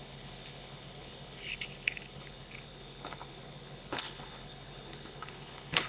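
Squirrel cracking pine nut shells with its teeth: a few sharp cracks, the loudest about three and a half and five and a half seconds in, over a steady faint hum.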